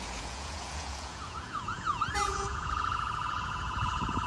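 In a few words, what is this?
siren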